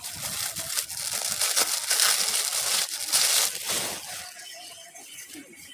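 Clear plastic bags around packaged clothes crinkling and rustling as they are handled. Loudest in the middle, then fading over the last couple of seconds.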